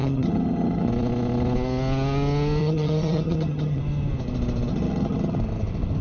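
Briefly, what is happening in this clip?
Husqvarna TX 125 two-stroke engine through an FMF expansion chamber and Akrapovič silencer, ridden through the gears. The pitch climbs under acceleration and drops back at each change, holds fairly steady while cruising mid-way.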